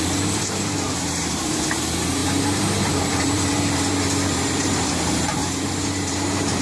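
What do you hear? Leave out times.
Badger B600 concrete shredder running under load while shredding concrete with rebar.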